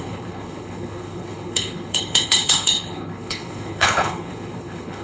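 A small spoon clinking against a small glass jar as it scoops out its contents: a scattered run of sharp clinks, quickest between about one and a half and three seconds in, then one louder, scraping clatter about four seconds in.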